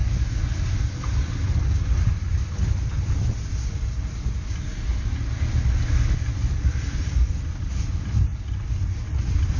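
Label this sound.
car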